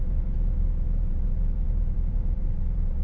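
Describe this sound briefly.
Scania S500 truck's diesel engine running steadily, heard from inside the cab: a constant low-pitched sound with a faint steady hum above it and a few faint ticks.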